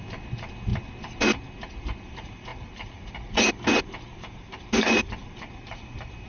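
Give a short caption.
Plastic cap compression moulding machine with an 18-cavity rotary turret running at production speed, about 12,000 caps an hour.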